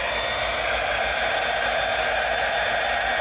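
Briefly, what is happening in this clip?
Small travel hair dryer blowing air steadily onto wet acrylic paint to spread it in a Dutch pour.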